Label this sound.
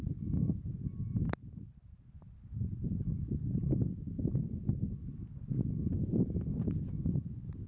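microphone noise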